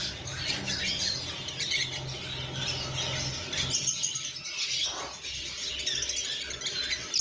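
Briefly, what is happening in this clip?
Many small caged parrots, cockatiels and lovebirds, chirping and chattering all at once in a dense, unbroken high twittering, with sharper single calls here and there.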